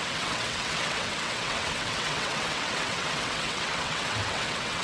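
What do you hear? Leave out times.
White Falls, a waterfall dropping free from a sandstone overhang onto a boulder and pool, making a steady rushing splash.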